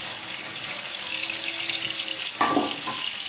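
Cold water running from a kitchen tap over freshly blanched pork liver as it is rinsed, with a short knock about three seconds in.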